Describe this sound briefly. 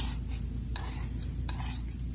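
Metal palette knife scraping and smearing thick paint across a flat surface.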